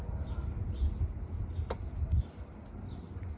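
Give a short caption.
Gloved hands handling succulent cuttings and pressing them into loose potting soil in ceramic pots: soft rustles with scattered small clicks and knocks, and faint bird chirps in the background.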